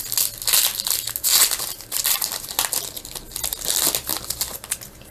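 Foil wrapper of a 1999 Upper Deck SP Authentic basketball card pack crinkling and tearing as it is pulled open by hand, a dense run of crackles that dies down near the end.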